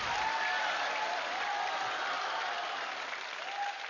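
Studio audience applauding, a dense steady clapping that thins out and fades near the end.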